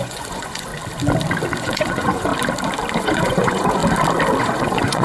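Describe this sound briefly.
Scuba diver breathing through a regulator in slow, repeating breaths. Each inhale is a short hiss with a high whistle, and each exhale is a longer gurgling rush of bubbles. There are about four breath cycles.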